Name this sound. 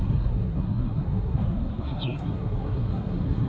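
bird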